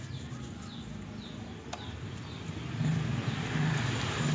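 A motor vehicle engine running, coming in about three seconds in and growing louder in pulses, over faint high chirps and a single click earlier on.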